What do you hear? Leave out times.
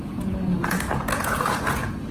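Crinkling and rustling with sharp clicks.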